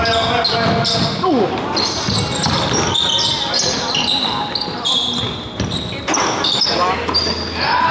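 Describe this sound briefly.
Basketball game in a gymnasium: a ball dribbling on the hardwood floor with sharp repeated bounces, mixed with players' scattered shouts and calls in the echoing hall.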